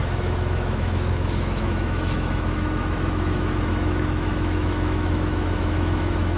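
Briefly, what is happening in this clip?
Tugboat engine running steadily with a low, even hum.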